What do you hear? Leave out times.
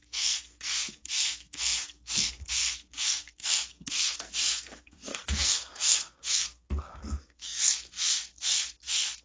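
Plastic trigger spray bottle misting houseplant leaves.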